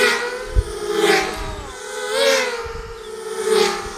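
Motors and propellers of 250 mm FPV racing quadcopters whining steadily, with a swell each time a quad passes close, four times, about every second and a bit.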